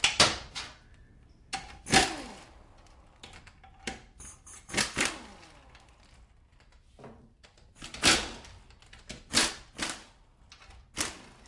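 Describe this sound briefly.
Impact wrench run in short rattling bursts, loosening the 17 mm extension-housing bolts on a 4R44E automatic transmission.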